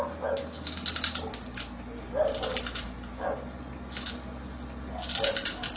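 Close-miked eating sounds of a person chewing chicken sisig and rice: wet, crackly chewing and lip smacks in several short bursts.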